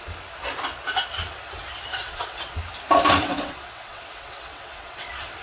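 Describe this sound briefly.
Cooking utensils clinking, knocking and scraping against pots and pans on the stove in scattered, irregular strokes.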